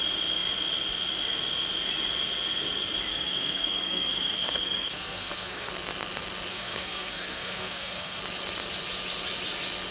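Rainforest insect chorus: steady, shrill, high-pitched buzzing tones. About five seconds in, the chorus switches abruptly to a louder, higher set of tones.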